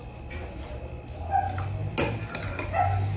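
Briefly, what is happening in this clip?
A metal spoon stirring a thick cream and dulce de leite mixture in a glass bowl, with scattered clicks and scrapes against the bowl.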